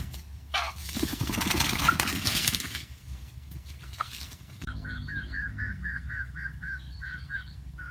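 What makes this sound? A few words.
junglefowl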